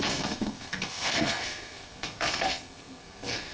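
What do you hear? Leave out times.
Pet cat chasing a laser dot: claws scrabbling and paws tapping against a door and wood floor in quick irregular bursts, with a few short whiny animal cries mixed in.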